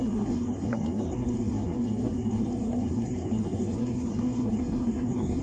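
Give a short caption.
Steady electrical hum with a strong low pitched tone, unchanging throughout.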